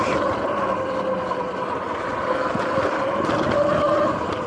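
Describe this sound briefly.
Sur-Ron X electric dirt bike under way, its motor and drivetrain giving a steady whine that rises and falls in pitch with speed, over tyre and wind noise.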